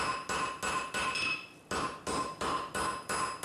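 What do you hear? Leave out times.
Hand hammer striking white-hot steel cable on an anvil, forge-welding the strands together.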